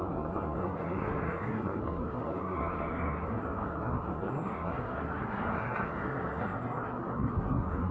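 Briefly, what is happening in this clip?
Steady low rumble of a running vehicle engine.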